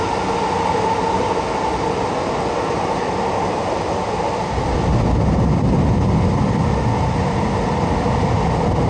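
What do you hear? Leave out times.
Heavy downpour of a sudden cloudburst hissing steadily over the city, with a steady droning hum underneath.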